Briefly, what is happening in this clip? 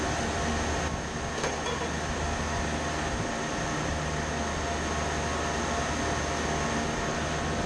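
Steady drone of running machinery: a strong low hum with several steady tones over a constant rushing noise, unchanging throughout.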